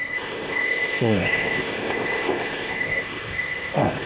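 Toyota Innova Zenix power tailgate closing on its own. Its warning buzzer beeps in a steady high tone about once every two-thirds of a second over a low steady hum, and it ends with a thud as the door shuts.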